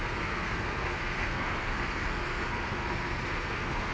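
Steady rumble of bus engines and road traffic, even and unbroken.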